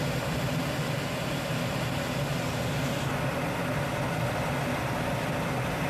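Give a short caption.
Steady rush of airflow heard inside a glider's cockpit in flight, with no engine.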